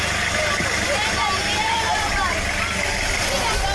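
Toyota pickup's engine running steadily as the truck drives off, with several people's voices talking over it.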